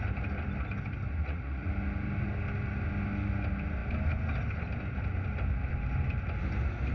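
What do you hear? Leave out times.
Dirt-track race car's engine running steadily at a slow caution pace behind the pace truck, heard through the car's onboard camera, with no hard revving.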